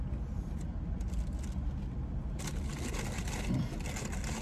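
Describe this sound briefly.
Car engine idling, heard from inside the cabin as a steady low rumble.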